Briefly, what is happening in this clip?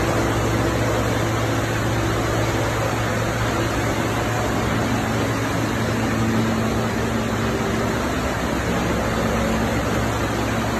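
Machinery of a PET bottle recycling line running: a steady, even industrial din with a constant low hum from the electric motors, conveyor and crusher, and no separate knocks or strikes.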